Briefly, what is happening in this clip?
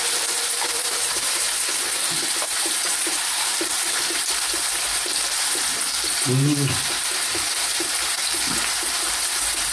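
Slices of pork belly sizzling steadily on a grill pan over a portable gas burner.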